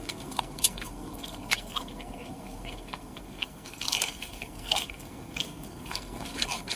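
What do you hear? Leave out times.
Close-up chewing and biting of crispy breaded vegan fried chicken.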